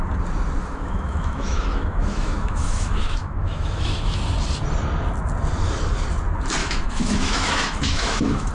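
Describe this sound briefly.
A gloved finger rubbing along a silicone-filled wall-to-floor joint, smoothing the bead of bond-breaker silicone into a curve: scattered soft scuffs and swishes over a low steady hum.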